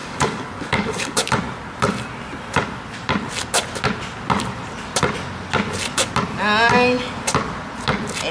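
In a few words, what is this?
basketball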